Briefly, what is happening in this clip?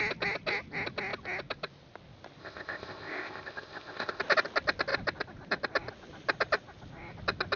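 Waterfowl calling: quacks and honks repeated rapidly in long runs, in several bursts with brief pauses between them.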